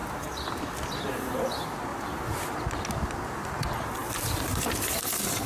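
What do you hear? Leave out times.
Hands rummaging through a car's under-dash wiring harness: wires rustling, with a few sharp clicks of plastic connectors, over steady background noise.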